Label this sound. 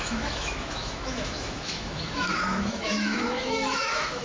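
children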